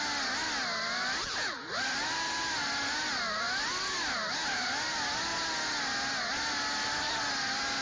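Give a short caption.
GEPRC CineLog 35 cinewhoop's brushless motors and ducted propellers, heard from the onboard camera.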